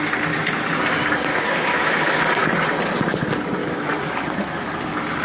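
Van engine idling, with scattered short clicks and scuffs over it.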